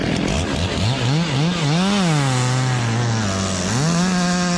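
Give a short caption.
Two-stroke chainsaw bucking a felled oak trunk into rounds.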